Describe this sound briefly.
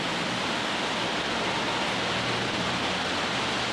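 Heavy rain falling, a loud, even hiss.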